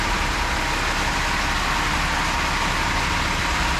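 Car wash air dryers blowing: a loud, steady rush of air with a faint, even whine.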